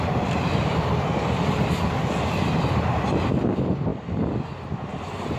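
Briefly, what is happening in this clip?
A WDP4 diesel locomotive's two-stroke EMD engine drones low and grows louder as the train approaches.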